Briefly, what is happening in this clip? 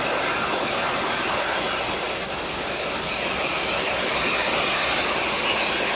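Steady outdoor background noise: an even hiss that holds at one level, with no distinct events.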